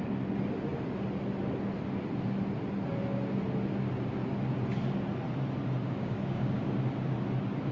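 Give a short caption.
R142 subway train standing in the station, its air-conditioning and on-board equipment giving a steady hum.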